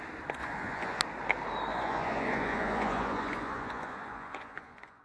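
Stiletto heels clicking on an asphalt path as a woman walks, while a passing vehicle swells up and fades away in the middle. The sound cuts off abruptly near the end.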